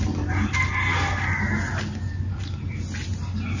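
A rooster crowing once, starting about half a second in and lasting about a second and a half, over a steady low hum.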